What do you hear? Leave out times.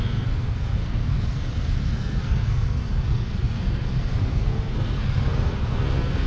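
City road traffic heard from a moving bicycle: a steady low rumble of wind and road noise, with cars and motorcycles passing. A single sharp click late on, after which the sound drops briefly.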